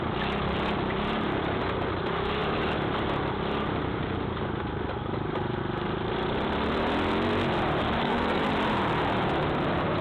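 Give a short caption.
Dirt bike's single-cylinder engine running under throttle as it is ridden, its pitch rising and falling with the revs, heard from on board.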